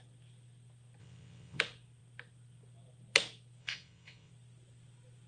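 Screwdriver tightening the screw of a one-piece barrel band clamped on a rifle's magazine tube: a handful of short, sharp metallic clicks, the two loudest about a second and a half apart, over a low steady hum.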